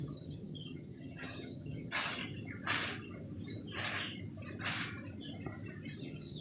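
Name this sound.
insect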